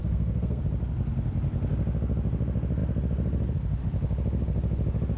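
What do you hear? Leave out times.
Motorcycle engine running while riding.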